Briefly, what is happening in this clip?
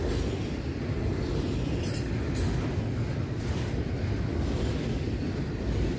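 Train passing with a steady low rumble, its wheels clicking repeatedly over rail joints.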